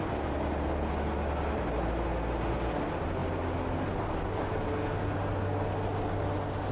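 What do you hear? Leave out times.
Motorcycle riding along at road speed, heard from an onboard camera: a steady rush of wind over the microphone, with the engine note underneath.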